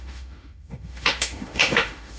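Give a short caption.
A KF Concept 25L nylon camera backpack being handled as its side access zipper and flap are worked open: fabric rustling and scraping.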